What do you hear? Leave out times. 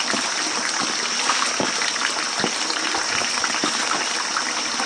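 A steady high-pitched hum under scattered small clicks and rustles.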